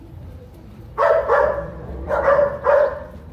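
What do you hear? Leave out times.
A dog barking.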